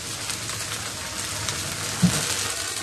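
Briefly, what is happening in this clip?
Butter, garlic and onion sizzling in a frying pan as ketchup is poured in and stirred with a wooden spatula.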